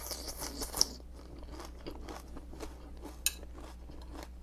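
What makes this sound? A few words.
chewing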